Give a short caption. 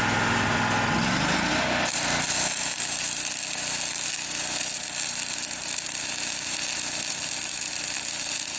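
Flux-core wire-feed arc welding at about 21 volts.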